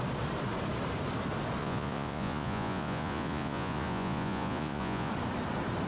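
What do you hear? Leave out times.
Water rushing steadily over a low spillway and between boulders into a shallow channel.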